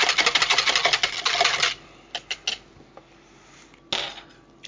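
Wire whisk beating yeast and water in a mixing bowl, a rapid run of rhythmic clicking strokes that stops about one and a half seconds in. A few light clicks and a single knock follow.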